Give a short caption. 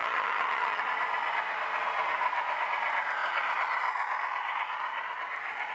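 Three-rail model trains running on metal track.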